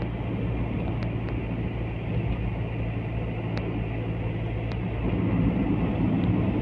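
Wind noise rushing through a moving car's cabin over the car's steady low drone, growing a little louder about five seconds in.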